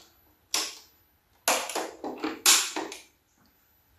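About half a dozen sharp mechanical clacks over three seconds, the loudest near the middle, as switches or breakers are flipped on to power up MidNite Classic solar charge controllers.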